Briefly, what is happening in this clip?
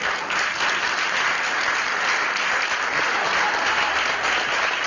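Theatre audience applauding, a dense steady clapping through the whole stretch.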